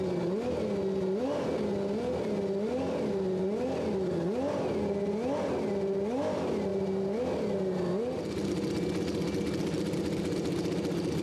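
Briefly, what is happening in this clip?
Lamborghini LE3512 3.5-litre V12 of a 1992 Minardi M192 Formula 1 car being warmed up.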